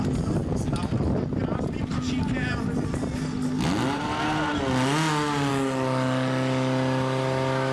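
Portable fire pump engine running steadily under shouting from the team and crowd, then revving up with its pitch swinging about three and a half seconds in and settling into a loud, steady high-speed run as it pumps water into the hose lines.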